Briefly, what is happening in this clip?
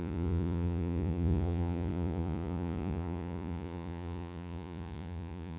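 Wind buffeting the microphone over heavy storm surf breaking on the beach.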